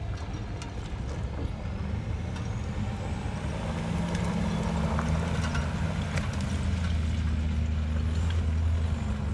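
Off-road vehicle's engine running at low revs as it crawls down a steep loose-rock slope, growing gradually louder as it comes closer, with scattered sharp clicks and a faint rising whine.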